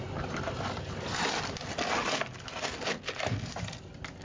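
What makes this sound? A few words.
gravel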